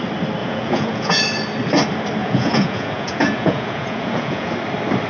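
Train wheels rolling on rails: a steady rumble broken by a few sharp clacks as the wheels cross rail joints or points. A brief high wheel squeal comes about a second in.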